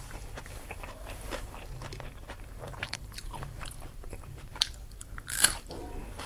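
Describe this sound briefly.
Close-miked eating: a man chewing mouthfuls of rice taken by hand, with irregular clicks and a few louder crunches scattered through.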